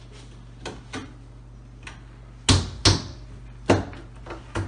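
Irregular knocks and clicks from handling the steel legs of an upside-down foosball table frame during assembly, with two sharp, loud knocks close together just past halfway.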